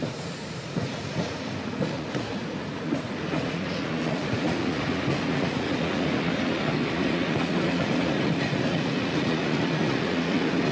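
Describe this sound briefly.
Long electric-hauled passenger train's coaches rolling past at speed, a dense rumble of wheels on rail with rhythmic clicking as the bogies cross rail joints.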